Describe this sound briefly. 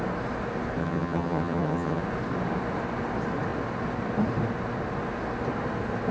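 700 series Shinkansen heard from inside the car, running at low speed into a station: a steady rumble.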